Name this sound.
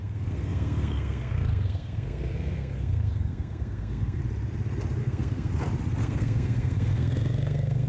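motorcycle traffic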